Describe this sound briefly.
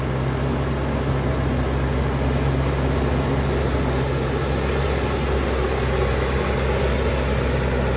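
JCB backhoe loader's diesel engine running steadily under load while its front loader bucket pushes and grades loose soil and stones.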